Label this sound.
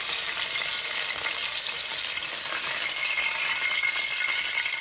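frying chicken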